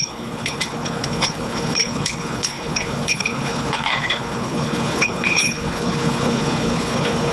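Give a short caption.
Hand hammer striking a punch and drift through red-hot steel on an anvil, punching the hole of a bottle opener.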